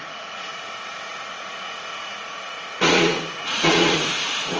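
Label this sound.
steam locomotive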